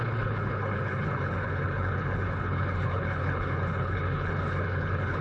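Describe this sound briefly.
Midget race car's engine heard from the cockpit, running steadily at slow pace speed.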